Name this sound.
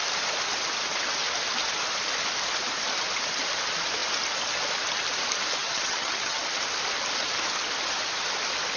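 stream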